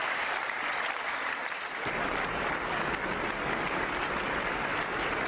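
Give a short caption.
Audience applauding.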